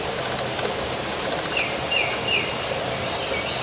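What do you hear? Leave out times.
Outdoor ambience: a small bird calling in two quick runs of short falling chirps, over a steady low hiss.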